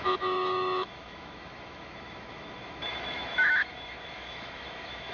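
A diesel locomotive air horn sounds one short, steady toot of under a second, about a quarter second in. A shorter, higher tone follows about three and a half seconds in, over steady background noise.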